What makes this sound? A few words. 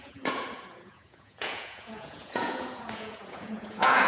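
badminton racket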